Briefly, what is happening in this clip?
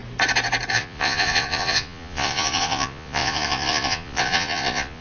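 A scratch-off lottery ticket being scratched with a coin-shaped scratcher.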